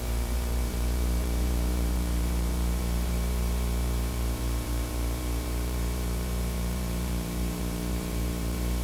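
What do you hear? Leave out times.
Steady low electrical hum and faint hiss of VHS tape playback, with no programme sound.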